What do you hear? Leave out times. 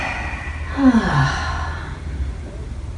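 A woman's long breathy sigh.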